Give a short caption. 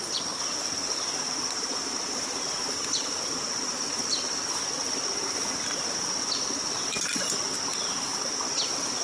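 Forest insects keeping up a steady high-pitched drone.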